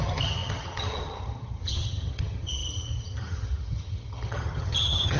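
Plastic table tennis ball clicking against the table and bats: a few scattered hits at first, then louder, quicker hits near the end as a doubles rally gets going.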